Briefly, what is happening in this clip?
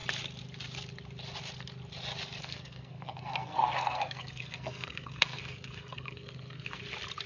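A thin trickle of spring water running out of a rock crevice into a plastic bottle.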